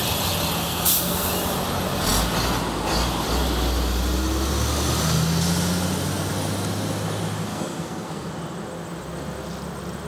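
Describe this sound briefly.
Steady road and engine noise of a car driving, heard from inside the car.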